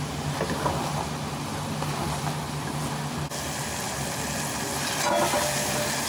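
Food sizzling in a nonstick pan as a wooden spatula stirs and scrapes through it. There are several scraping strokes, the loudest about five seconds in.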